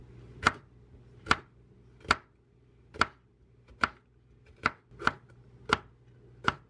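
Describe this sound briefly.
Kitchen knife slicing long sweet peppers into rings on a wooden cutting board, each cut ending in a sharp knock on the board.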